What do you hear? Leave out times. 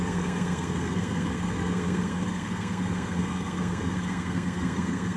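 Kubota DC-105X combine harvester's diesel engine running steadily under load as the machine cuts and threshes rice, a deep continuous hum.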